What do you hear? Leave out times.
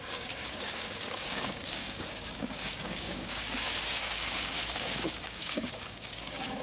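Young Asian elephant feeding on fresh green grass: rustling as its trunk gathers the stalks and crunching as it chews, with scattered crackles throughout.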